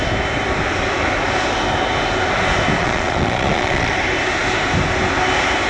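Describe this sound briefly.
Airbus Beluga XL's Rolls-Royce Trent 700 turbofans running at taxi power.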